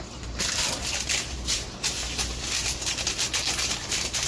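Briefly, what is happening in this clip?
Thick goat caldereta stew bubbling and popping as it simmers in a pan.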